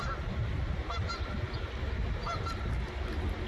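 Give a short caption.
Geese honking.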